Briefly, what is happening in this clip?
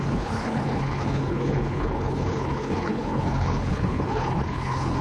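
MacLean bolter's diesel engine running as the machine trams underground.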